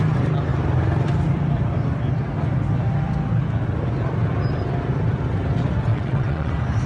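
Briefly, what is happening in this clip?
Outdoor street-market background noise.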